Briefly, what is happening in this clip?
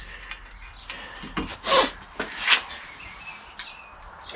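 Metal tools and parts clinking and clattering as they are handled.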